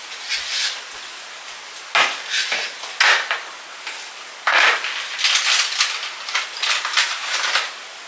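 Takeout food being moved by hand from a foam clamshell container onto a plate: sharp clicks and clatters of the container and plate on the counter, a few of them spaced about a second apart, then a run of lighter taps and rustling from about four and a half seconds in.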